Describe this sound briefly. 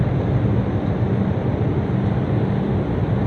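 Steady rushing hum inside a standing R142 subway car, from its air conditioning and onboard equipment running, with a low hum underneath.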